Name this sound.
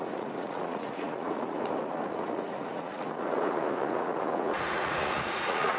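construction machinery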